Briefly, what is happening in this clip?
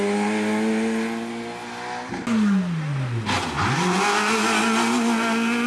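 Small rally car engines, a Peugeot 106 and a Fiat Panda among them, revving hard one after another through a hairpin.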